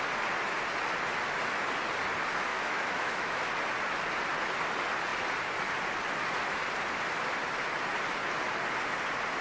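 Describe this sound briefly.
Large concert-hall audience applauding, a dense, steady clapping at an even level.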